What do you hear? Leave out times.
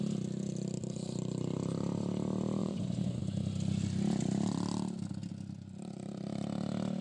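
Motorcycle engines revving up and dropping back over and over as the bikes lean through tight figure-eights around cones.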